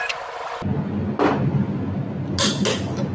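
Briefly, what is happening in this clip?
Handling of a nail printer.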